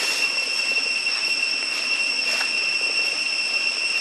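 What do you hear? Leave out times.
Insects droning steadily at one high pitch.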